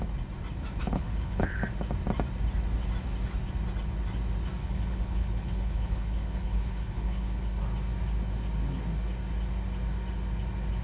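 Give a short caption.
Car driving slowly, engine and tyre rumble heard from inside, with a steady low hum.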